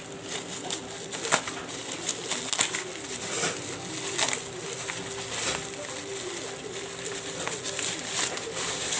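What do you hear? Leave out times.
Plastic packaging crinkling and crackling as a taped black plastic bag and bubble wrap are torn open and pulled off by hand, with many sharp irregular crackles.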